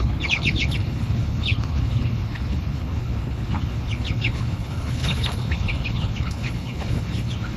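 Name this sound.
chicken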